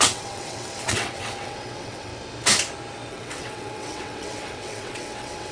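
A few sharp clicks and knocks from the front-panel buttons and controls of a Tektronix 2465B oscilloscope being set up by hand, the loudest about two and a half seconds in, over a steady low hum.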